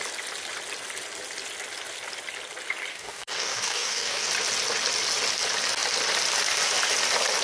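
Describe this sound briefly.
Flour-coated chicken drumsticks deep-frying in hot oil in an electric deep fryer.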